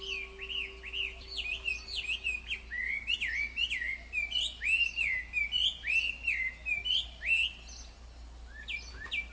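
Birds chirping in a quick, busy string of short notes, ending in a brief trill. A chime's ringing tone fades away over the first few seconds.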